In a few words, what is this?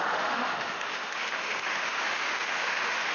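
audience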